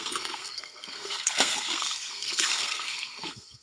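Water splashing and trickling in irregular rushes, with some handling rustle, dying away after about three and a half seconds.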